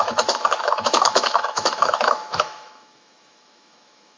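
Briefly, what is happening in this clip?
Typing on a computer keyboard.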